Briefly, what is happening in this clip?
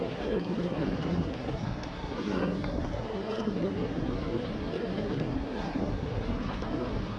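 River water sloshing and rushing right at the microphone as the camera sits at the surface of a shallow pool, with scattered small splashes.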